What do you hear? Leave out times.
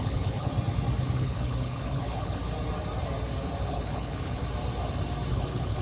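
A steady low rumble with a hiss over it, even and unchanging, with no distinct knocks or events.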